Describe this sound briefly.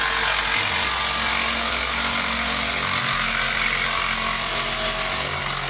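Ryobi corded jigsaw running and cutting through a fiberglass fender, loud and steady.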